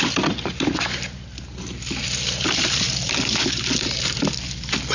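Wood being handled and set in place for a fire: a scatter of dry knocks and crunches of wood and bark, several together near the start and single ones spread over the rest. A steady low hum runs underneath.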